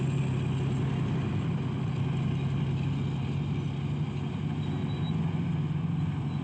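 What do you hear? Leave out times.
Heavy diesel engine of a LiuGong B320 crawler bulldozer running loud and steady under load.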